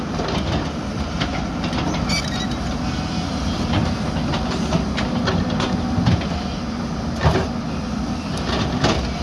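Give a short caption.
Hyundai 220LS crawler excavator's diesel engine running steadily under load while its bucket digs into dirt and rock. Scattered knocks and clatters of stones scraping and striking the bucket recur throughout.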